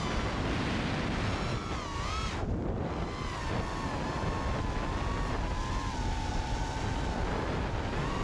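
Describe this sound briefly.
Brushless motors and 5-inch props of an FPV racing quad whining, the pitch rising and falling constantly with throttle, over wind rushing past the onboard camera.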